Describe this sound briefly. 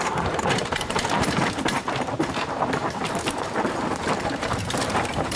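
Mountain bikes riding past on a dry dirt forest trail.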